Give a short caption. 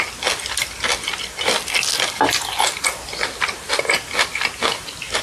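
Close-miked chewing and crunching of food: rice balls soaked in spicy chicken-feet broth and crunchy chonggak radish kimchi. Irregular sharp crunches come close together, mixed with softer wet chewing.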